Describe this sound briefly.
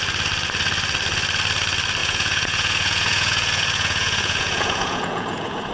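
Small stationary engine on a bamboo train's platform idling.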